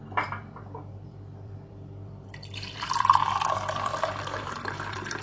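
Warm water poured in a stream into a glass mug, starting a little before halfway and running on steadily, with a couple of light knocks near the start.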